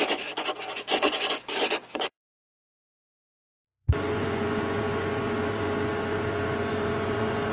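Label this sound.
pen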